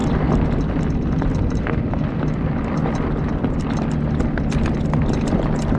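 Surly Ogre touring bicycle, loaded with bags, rolling along a highway's gravel shoulder: steady road and wind noise with irregular rattling clicks, and a sharper knock about one and a half seconds in.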